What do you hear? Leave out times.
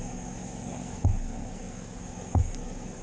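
Steady low hum heard through an underwater camera housing.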